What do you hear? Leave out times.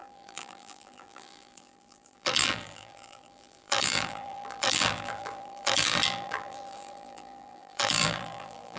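Hand hammer striking a top tool down onto hot steel plate.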